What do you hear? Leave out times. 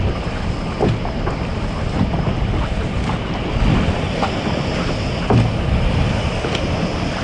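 Wind rushing over the microphone and water moving around a dragon boat on open harbour water.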